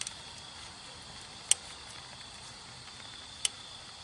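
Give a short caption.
Molten aluminium being poured into an ant mound.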